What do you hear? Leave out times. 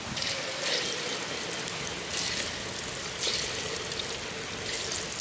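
Batter-coated bitter gourd slices frying in a pan of hot oil over a wood fire.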